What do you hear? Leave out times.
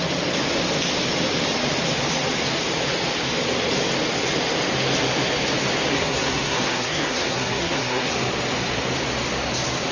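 Aircraft engines heard through a steady hiss of rain.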